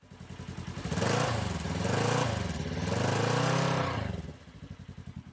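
Engine revving: it catches about a third of half a second in, rises and falls in pitch three times, then drops back to a quieter idle with evenly spaced firing pulses.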